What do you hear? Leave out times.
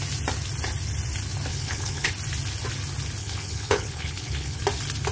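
Chopped shallots and green chilli sizzling steadily in hot oil as they are spooned into the pan.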